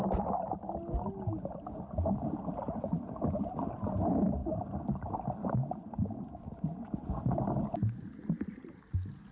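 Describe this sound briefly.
Muffled underwater sound picked up by a camera held underwater while snorkeling: dull gurgling and sloshing of water with irregular knocks and surges.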